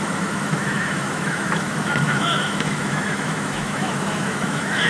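Distant players on a five-a-side football pitch shouting and calling, with two sharp knocks of the ball being played about two and three seconds in, over a steady low hum.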